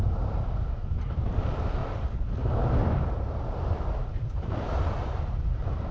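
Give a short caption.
Skis carving and scraping across snow in a run of turns.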